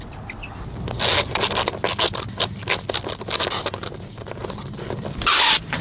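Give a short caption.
Hand thread-tapping in a drilled hole in a fibreglass deck, a run of clicks and scrapes.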